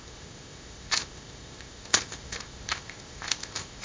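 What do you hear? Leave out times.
Sparse, light clicks and taps of metal tweezers and a clear plastic sheet of mini glue dots being handled on a craft table.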